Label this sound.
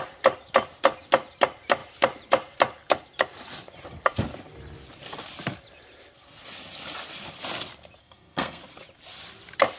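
chopping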